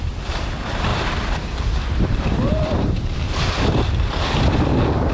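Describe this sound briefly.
Wind buffeting the microphone of a camera on a skier moving downhill, with the hiss of skis scraping over groomed snow swelling and fading with each turn.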